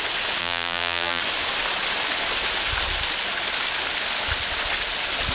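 Small waterfall cascading down a rock face: a steady hiss of falling and splashing water, with a few brief low bumps.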